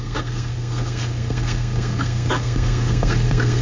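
PenBBS 308 fountain pen with a fine steel nib writing on lined paper: light, irregular scratches of short pen strokes, over a steady low hum.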